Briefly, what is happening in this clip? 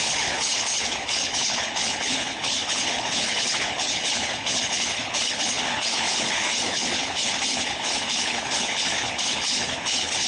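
Passenger coaches of an express train passing close at high speed: a loud, steady rush and rattle of wheels on the rails, with rapid clicks as the wheels cross rail joints.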